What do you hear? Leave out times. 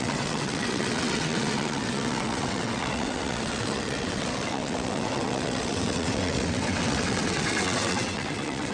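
A double-stack intermodal freight train's container well cars rolling past, the wheels running on the rails with a loud, steady noise.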